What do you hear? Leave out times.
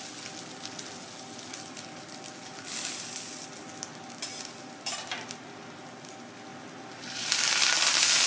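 Tiger prawn sizzling on a hot steel teppanyaki griddle.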